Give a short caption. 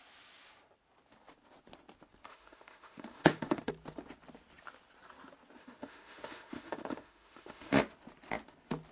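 Hands handling a rigid cardboard presentation box. Two soft rubbing hisses come first.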